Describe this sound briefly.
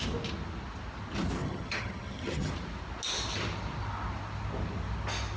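Golf clubs striking balls: a string of sharp clicks of varying loudness.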